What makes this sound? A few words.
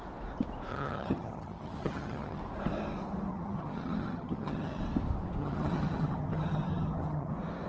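footsteps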